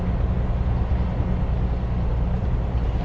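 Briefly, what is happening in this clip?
Heavy truck's diesel engine running steadily under load on an uphill mountain grade, heard from inside the cab as an even low drone.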